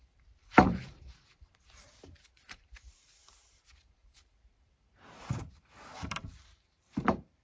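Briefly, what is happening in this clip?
Sawn alder boards being handled on a sawmill's steel bed: several separate wooden thumps and scrapes as the lumber is shifted and set down.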